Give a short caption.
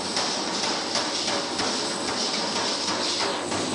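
Matachines dancers dancing.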